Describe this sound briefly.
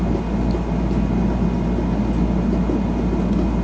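Steady low rumble and hum of a running household cooling appliance, with a few faint clicks of small plastic pieces being handled.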